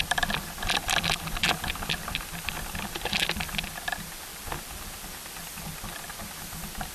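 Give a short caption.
Mountain bike rolling down a loose, stony track: a steady low rumble of tyres on gravel under irregular clicks and rattles as the bike goes over stones.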